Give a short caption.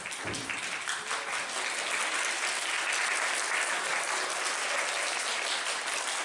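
Audience applauding.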